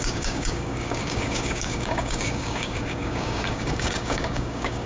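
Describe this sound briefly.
Small bristle brush scrubbing soapy water around the pistons of a four-piston motorcycle brake caliper, the bristles scratching and rubbing in repeated strokes with scattered clicks and a few knocks as the caliper is handled. A faint steady hum sits underneath.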